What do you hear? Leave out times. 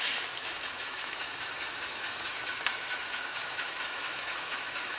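Steam locomotive hissing steam, a steady hiss.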